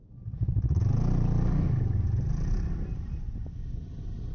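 Snowmobile engine starting up loud about half a second in and revving, its pitch rising and falling.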